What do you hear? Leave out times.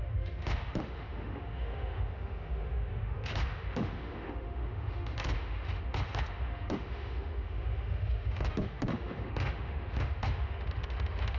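Aerial firework shells bursting in an irregular string of sharp bangs, some coming in rapid clusters, over a steady low rumble.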